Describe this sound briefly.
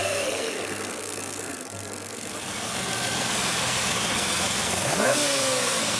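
Ferrari 250 GTO's carburetted 3-litre Colombo V12 being blipped during a tune-up.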